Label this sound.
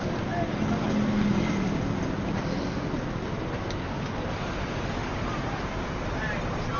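traffic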